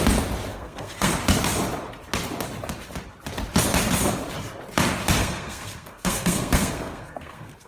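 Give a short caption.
Boxing gloves punching a heavy bag: quick combinations of several hard thuds each.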